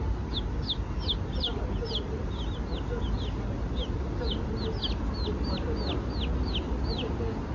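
Chicks peeping: a steady run of short, high cheeps, each sliding downward in pitch, about three a second.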